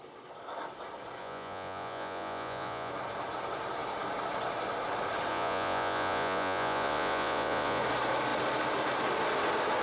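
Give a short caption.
Class 03 diesel shunter D2170 and its Gardner eight-cylinder engine hauling a freight train past.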